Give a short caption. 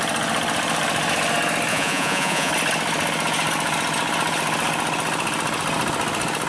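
Old single-cylinder diesel engine of a two-wheel hand tractor running steadily under load as it drags its cage wheels through flooded paddy mud.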